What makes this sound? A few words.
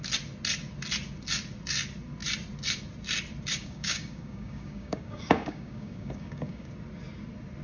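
spice grinder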